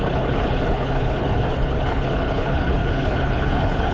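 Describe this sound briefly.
Steady engine and road traffic noise heard from a moving bike on a city street, with a faint whine that drifts slowly in pitch.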